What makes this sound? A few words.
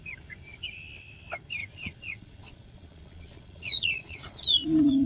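prairie-chicken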